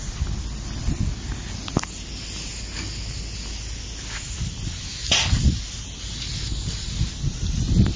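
Paint spray gun on a long hose from a spray machine hissing steadily as it lays a finish coat of paint on a steel deck, over a low rumble. Two brief louder rushes of noise come just after the start and about five and a half seconds in.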